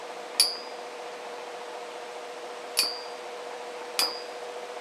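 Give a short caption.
Two Beyblade Metal Fusion spinning tops battling in a tray stadium: their metal fusion wheels knock together in about eight sharp clinks, each ringing briefly. A steady hum runs underneath.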